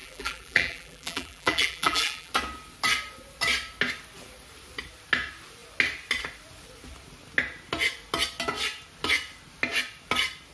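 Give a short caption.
Metal spoon stirring and scraping onions and spices frying in a pan.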